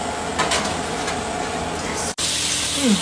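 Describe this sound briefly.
Steady sizzling hiss of a hot roasting tin of chicken and its pan juices just drawn from the oven, with a couple of short clicks from the tin.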